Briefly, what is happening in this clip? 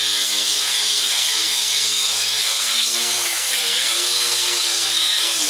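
Electric grinder grinding the fiberglass hull, putting a fresh surface on it for bonding. It runs steadily with a hissing of the disc on the fiberglass.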